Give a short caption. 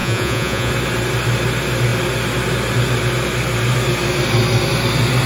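CO2 laser cutting machine running.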